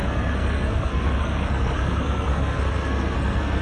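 Helicopter in flight heard from inside the passenger cabin: steady rotor and engine noise, a loud, even, deep drone.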